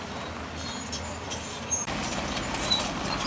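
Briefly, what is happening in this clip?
Heavy diesel earthmoving machinery running steadily.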